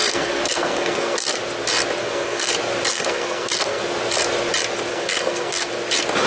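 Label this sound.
ratchet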